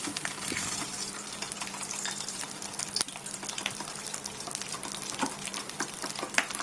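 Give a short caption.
Mackerel frying in hot oil: a steady sizzle with frequent crackling pops, starting sharply as the fish is lowered in.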